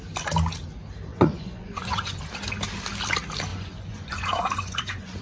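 Cut broccoli pieces being rinsed by hand under a running kitchen tap, water splashing and dripping in uneven bursts, with one sharp knock a little under one and a half seconds in.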